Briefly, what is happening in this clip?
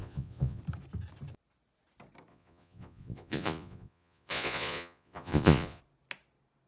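A cardboard shipping box being handled and torn open: knocks and thumps of the box being moved, with stretches of ripping and tearing cardboard and packing tape.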